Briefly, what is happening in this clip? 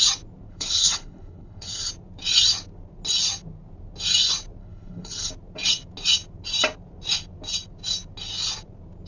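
Metal spoon scraping the inside of a metal kadhai, clearing out dry roasted gram flour.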